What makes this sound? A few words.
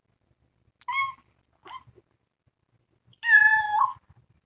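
cat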